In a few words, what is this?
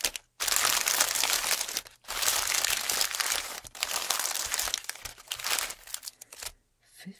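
candy wrapper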